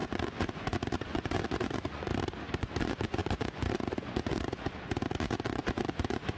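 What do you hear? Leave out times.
Daytime fireworks display.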